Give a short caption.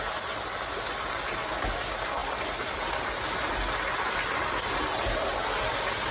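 Thick okra soup being scooped from a cooking pot into a ceramic bowl with a wooden spoon: soft wet scraping and a few light knocks, over a faint steady hiss.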